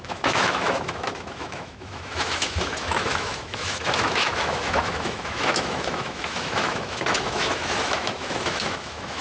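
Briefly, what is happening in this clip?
Vertical blind slats rustling and clattering as people push and pull their way through them.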